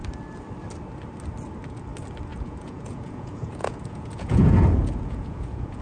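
A heavy chunk of wet wood drops into the firebox of an outdoor wood boiler with one loud thud about four seconds in. The fire crackles faintly around it.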